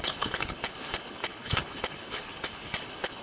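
Laptop keyboard keys clicking as a word is typed in a quick run, then one sharper, louder key press about one and a half seconds in, followed by a few scattered clicks.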